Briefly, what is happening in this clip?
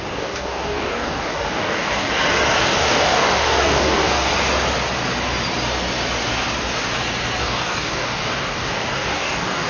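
Boeing 737 jet engines at takeoff thrust during the takeoff roll, liftoff and initial climb.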